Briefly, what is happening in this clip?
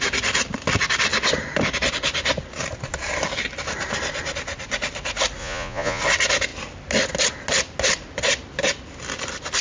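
Sandpaper rubbed by hand over the plastic housing of a Wahl Sterling 2 Plus trimmer.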